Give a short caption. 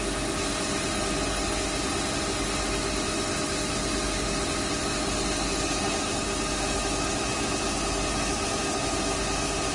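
Metal lathe running while turning a steel bolt under a flood of coolant: a steady machine hum with several constant tones over an even hiss, unchanging throughout.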